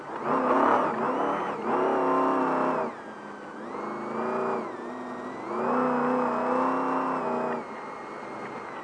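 The Trophy Truck's race engine, heard from inside the cab, pulls hard in four throttle bursts of about a second or two each, dropping off sharply between them as the truck accelerates. A steady high whine runs underneath.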